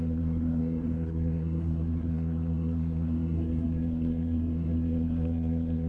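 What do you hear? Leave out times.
Steady cabin drone of a Boeing 737-800 climbing after take-off: its CFM56-7B turbofans at climb power, heard through the fuselage as a low hum with a few steady tones.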